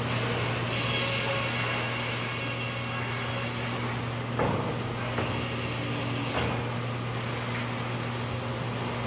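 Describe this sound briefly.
Helle circular sawmill with top saw running, a steady deep motor hum throughout.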